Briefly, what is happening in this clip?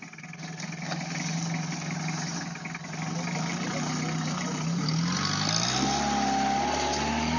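Open Willys-style jeep's engine running as it climbs a steep dirt slope.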